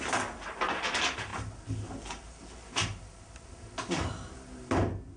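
Sheets of paper being handled and shuffled on a wooden table: a run of short rustles, with a sharper thump about four and a half seconds in.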